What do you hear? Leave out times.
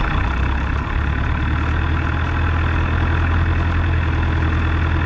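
Taylorcraft BC-12D's engine and propeller idling as the plane taxis, heard from the cabin.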